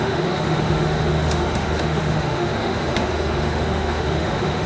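A 35-ton packaged air-conditioning unit running with a steady hum and fan noise, with a few faint ticks as an adjustable wrench works on a refrigerant line fitting.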